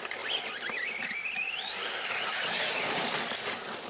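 Arrma Senton 3S BLX RC short course truck's brushless motor whining at speed, the pitch rising and falling as the truck speeds up and slows down, climbing highest a little past halfway.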